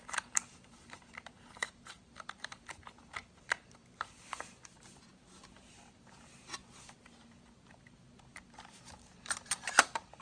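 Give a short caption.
Scattered clicks, taps and light scrapes of fingers handling the plastic body of a Premier PC-664 compact 35mm film camera, with its back door opened and shut, over a faint steady hum.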